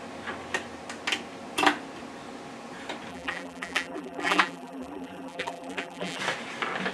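Irregular clicks and knocks of 1/4-inch jack adapters on RCA plugs being handled and pushed into a mixing board's input jacks. The two loudest knocks come about one and a half and four seconds in.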